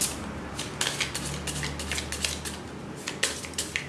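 A deck of playing cards shuffled by hand: a quick, irregular run of crisp card clicks and snaps, several a second.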